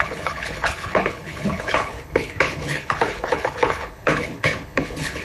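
A spoon stirring a thick spice-and-oil marinade in a mixing bowl, clicking and scraping against the bowl's sides in quick, irregular knocks.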